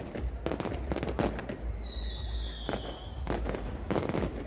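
Fireworks display: a rapid series of bangs and crackling bursts from exploding shells, a few each second. A high whistle, falling slightly, runs through the middle for about a second and a half.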